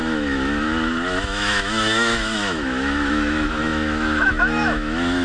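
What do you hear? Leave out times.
Dirt bike engine revving up and down again and again as the throttle is worked on a steep, slippery hill climb.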